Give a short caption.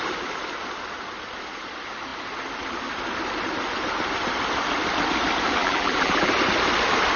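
Running water rushing and splashing steadily.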